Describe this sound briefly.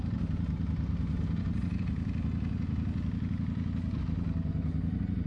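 Motorcycle engine idling steadily at close range, a deep, even low note with no revving.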